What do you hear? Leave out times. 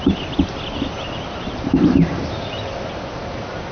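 Small birds chirping steadily in the background, with a few short, low thuds.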